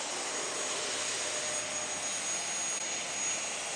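Dyson canister vacuum cleaner running: a steady rushing hiss with a thin high whine.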